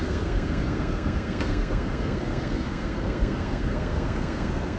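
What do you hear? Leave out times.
Steady low rumble of outdoor city ambience, even throughout with no distinct events.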